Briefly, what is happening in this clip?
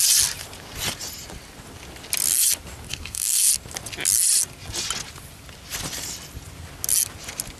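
Fly line being stripped in by hand through the rod guides.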